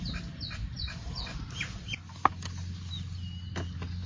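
Short, falling bird chirps repeating about three times a second through the first half, with a single sharp click about two and a half seconds in. A steady low hum sets in just after two seconds.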